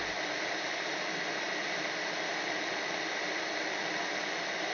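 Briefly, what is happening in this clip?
CNC router spindle running with a steady high whine while the dust extractor draws through its hose, as the spindle makes a surfacing pass that faces the top of an oak slab.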